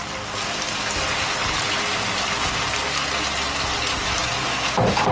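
Hot oil in a frying pan sizzling steadily as frozen mixed vegetables are tipped in on top of frying curry-coated chicken pieces.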